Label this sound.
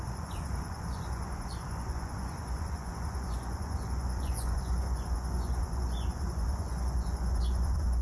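insects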